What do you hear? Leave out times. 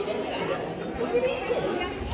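Several voices chattering over one another, children and adults talking at once, with no single clear speaker.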